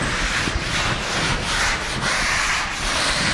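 Repeated rubbing strokes on a hard surface, each swelling and fading over roughly a second.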